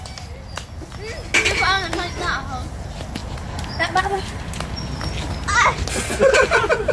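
Children's voices calling out in short bursts during an outdoor game, with light footsteps and scattered small taps over a steady low background rumble.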